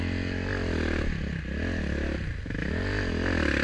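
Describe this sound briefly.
Dirt bike engine heard on board, revving up and down repeatedly as the rider works the throttle and gears. Later it pulls steadily with its pitch slowly rising.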